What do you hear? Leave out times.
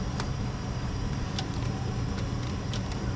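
Steady low mechanical drone of industrial machinery, unchanging throughout, with a few faint clicks and taps as wiring is handled in a steel control cabinet.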